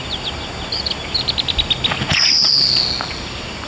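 Seat-belt sling swung in a figure-8 and released: a run of quick faint chirps that speed up, then a sharp snap a little past two seconds in as the aerophonic whistling golf ball is let go. The ball's high whistle follows, falling slightly in pitch and fading out within about a second as it flies off.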